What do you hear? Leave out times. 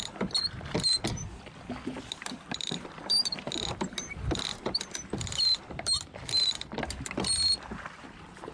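Sailboat winch being cranked with a winch handle.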